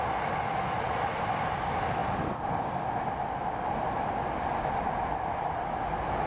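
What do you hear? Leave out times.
A Hankyu electric train passes through the station at speed without stopping, a loud, steady rush of wheels on rail.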